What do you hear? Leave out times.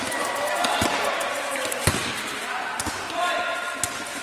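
Futsal ball being kicked and bouncing on a hard indoor court.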